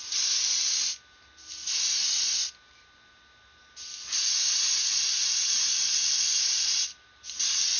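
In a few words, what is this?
airbrush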